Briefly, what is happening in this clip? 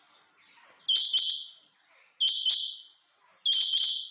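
Caged rain quail (chinga) calling.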